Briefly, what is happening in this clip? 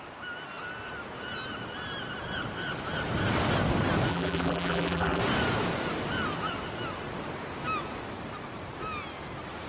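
Ocean surf and wind on a rocky coast.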